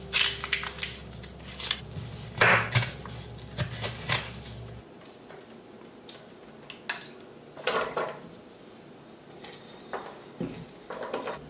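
Kitchen knife cutting an onion on a wooden chopping board: a run of sharp knocks, the loudest about two and a half seconds in. After that come a few quieter, scattered knocks and clatters of cookware.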